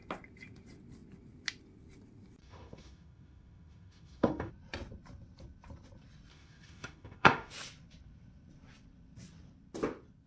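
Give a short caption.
Kitchen knife cutting a Korean radish on a wooden cutting board.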